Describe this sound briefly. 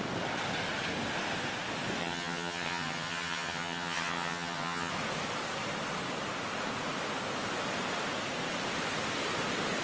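Heavy storm surf breaking and washing up the beach in a steady rushing roar, with a stiff wind.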